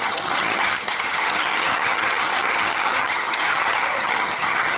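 Congregation applauding, many hands clapping steadily.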